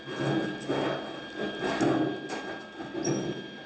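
Steel Vise-Grip locking pliers and locking C-clamps clanking against each other as they are handled, a string of uneven knocks about twice a second.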